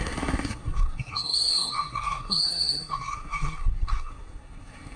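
Motorbike engine running steadily, cut off abruptly about half a second in. Then a series of short, high whistled calls over a few low thumps of wind on the microphone.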